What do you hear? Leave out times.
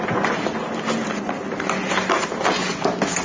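Cardboard product box and its plastic wrapping being handled: irregular small crackles, rustles and taps.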